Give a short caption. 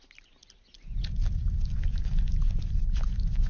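Wet clicking and smacking sounds of a red kangaroo licking and grooming its belly and pouch.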